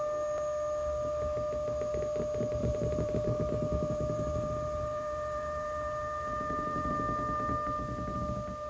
Sound effects > Objects / House appliances
A bed servo motor lowering with creaks.